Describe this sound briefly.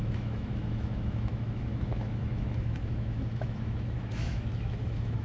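Boat diesel engine running steadily at low revs, a deep even hum.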